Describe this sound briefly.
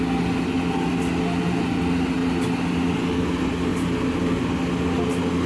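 A steady mechanical hum with a low rumble underneath, holding the same pitch and level throughout.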